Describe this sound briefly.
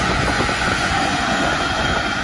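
A GBRf Class 66 diesel locomotive and its train of treatment wagons passing.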